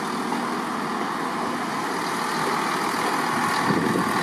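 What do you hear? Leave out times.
ScotRail Class 170 Turbostar diesel multiple unit moving slowly past.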